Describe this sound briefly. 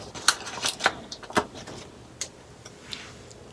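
Paper stickers and sticker sheets being handled, making scattered light clicks and crinkles.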